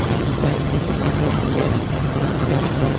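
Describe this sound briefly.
Freight train passing.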